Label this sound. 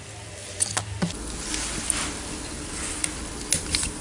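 watchmaker tools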